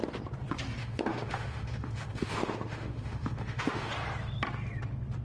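Tennis rally on a clay court: sharp knocks of racket strikes and ball bounces every second or so, with the players' footsteps on the clay, over a steady low hum.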